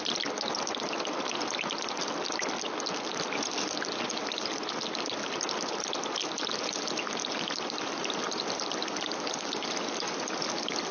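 Rain falling: a faint, even hiss dotted with many small pattering drops.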